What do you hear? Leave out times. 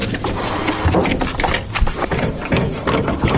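Socket ratchet wrench clicking in quick, uneven runs as it loosens a truck camper's turnbuckle tie-down, releasing the tension on it.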